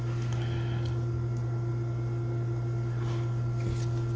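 Steady low electrical hum over room tone, with faint soft brushes of cardboard trading cards being slid off a stack by hand.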